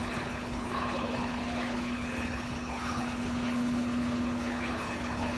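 A steady low hum on a single pitch, over the even background noise of a shop with faint, indistinct voices.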